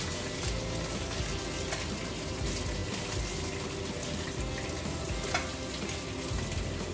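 Small barracuda frying in oil in a pan: a steady, loud sizzle, with a few sharp clicks of metal tongs against the pan as the pieces are turned and lifted out.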